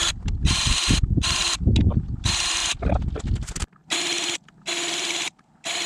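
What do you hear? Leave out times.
Cordless battery grease gun's motor running as it pumps grease into the plough's grease fittings until grease comes out.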